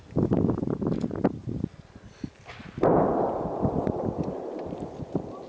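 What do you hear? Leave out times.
Two heavy blasts of gunfire or explosion.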